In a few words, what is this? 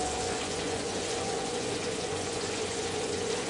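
frying food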